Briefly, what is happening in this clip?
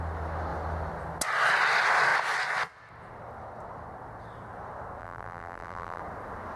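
CO2 cryo gun firing liquid CO2 from a high-pressure hose.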